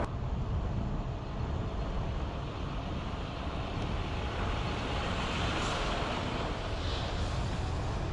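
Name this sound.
tractor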